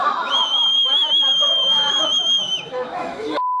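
Party chatter with a high, steady whistle held for about two seconds over the voices. Near the end the room sound cuts off abruptly and is replaced by a steady colour-bar test-tone beep.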